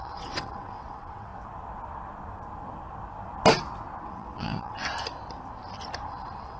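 Air rifle firing a pellet: one sharp shot about three and a half seconds in, the loudest sound, with a few lighter clicks and knocks before and after it.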